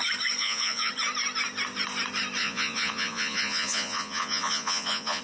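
A puppy licking and nibbling at the clear plastic lid of a takeaway food container: a rapid, even train of small wet clicks and smacks, about five a second, over a steady low hum.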